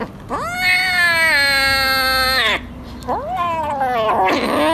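Kitten meowing while being fed from a syringe: one long, drawn-out meow, then a shorter one, then another starting near the end.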